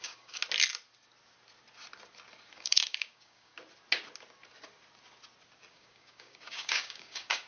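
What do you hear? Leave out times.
Peelable rubber coating (Plasti Dip) being pulled and peeled off a dirt bike's plastic rear fender: irregular short bursts of tearing and crinkling.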